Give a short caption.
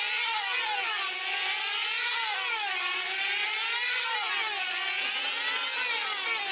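Several F2C team-race model aircraft running their 2.5 cc diesel engines at full speed together, a high, buzzing whine whose pitch rises and falls over and over as the models lap the circle.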